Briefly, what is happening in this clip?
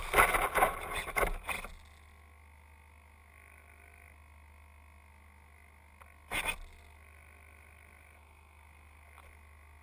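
Brushless electric motor of a Traxxas Bandit RC buggy whining in repeated throttle bursts, the wheels spinning and scraping without the car moving: the car is stuck.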